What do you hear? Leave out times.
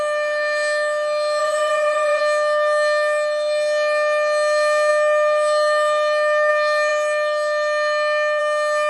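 ASC OM-120 omnidirectional electromechanical warning siren sounding its weekly test.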